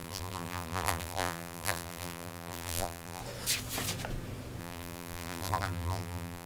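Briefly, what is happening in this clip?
Boston terrier gnawing and mouthing a hard red rubber ball: faint, scattered clicks of teeth working the rubber.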